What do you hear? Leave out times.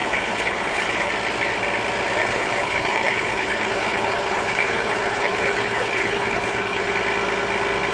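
Heavy vehicle engine running steadily.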